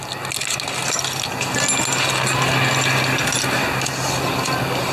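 Scattered small metallic clicks and clinks as a steel canteen cup is handled and set on a small metal camp stove.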